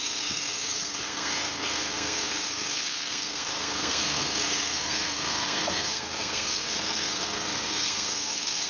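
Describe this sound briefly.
A steam cleaner's nozzle jetting steam in a steady, loud hiss, with a cloth rubbing over the surface being cleaned.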